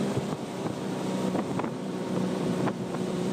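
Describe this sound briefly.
Tow boat's engine running steadily at towing speed over the rush of its wake.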